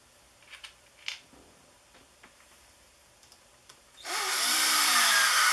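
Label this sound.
cordless drill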